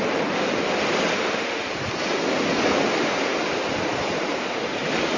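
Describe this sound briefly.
Sea waves washing onto the beach.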